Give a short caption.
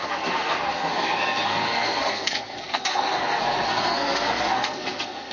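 1993 Mack RD dump truck's 300 Econodyne diesel pulling with half a load of asphalt, heard inside the cab while it accelerates up through its 8-speed Eaton manual gearbox. The engine note rises in each gear and drops away briefly at each of several shifts.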